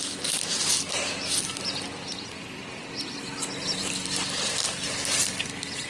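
Footsteps and rustling on a grass lawn with scattered light clicks and handling noise, over a faint steady hum.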